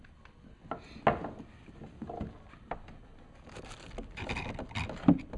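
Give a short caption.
Scattered clicks, taps and knocks of parts being handled.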